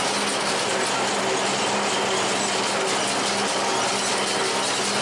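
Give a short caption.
John Deere 336 small square baler running behind a John Deere 3020 tractor: the pickup and plunger make a steady, dense mechanical clatter over the tractor's even engine note.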